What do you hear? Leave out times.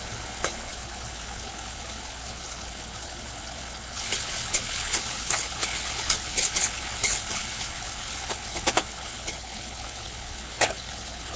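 Potato cubes and tomato frying in oil in a pan, sizzling steadily, with a spatula knocking and scraping against the pan as it stirs.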